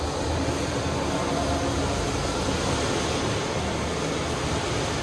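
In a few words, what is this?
vehicle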